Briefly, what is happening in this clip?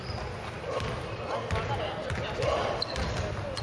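Basketballs bouncing on a wooden gym floor during a game, many separate thuds, with players' voices in the hall.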